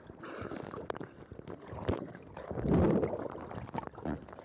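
Pool water splashing, sloshing and gurgling around a swimmer, heard from a camera at the waterline, with a louder splash about three seconds in.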